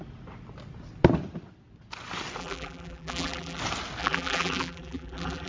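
A sharp knock about half a second in, then plastic bag and paper wrapping crinkling and rustling as they are pulled open by hand.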